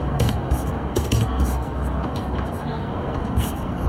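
Computer keyboard typing: irregular keystrokes, a quicker run in the first second or so, then slower, sparser taps.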